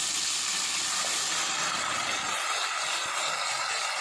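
Masala-marinated chicken leg pieces deep-frying in hot oil, a steady sizzling hiss of bubbling oil.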